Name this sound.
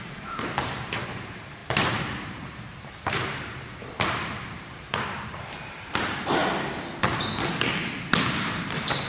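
basketball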